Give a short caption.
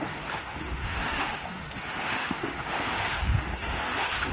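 Water splashing and rushing, with wind on the microphone.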